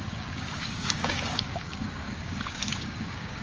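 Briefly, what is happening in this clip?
Hands and legs splashing and sloshing in shallow muddy water.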